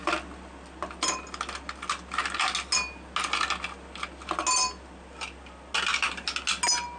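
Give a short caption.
Ice cubes dropped into glass tumblers, a string of sharp, irregular clinks, some leaving the glass ringing briefly.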